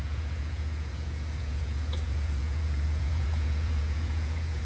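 Steady low rumbling hum, with a faint click about two seconds in.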